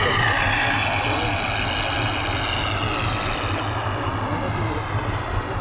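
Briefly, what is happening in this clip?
Radio-controlled scale Hawker Hurricane model airplane taking off and climbing away.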